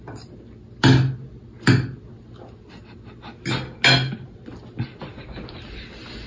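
A person eating with a fork from a plate: short, sharp noises in two close pairs, about a second and a half and about three and a half seconds in, with quiet between.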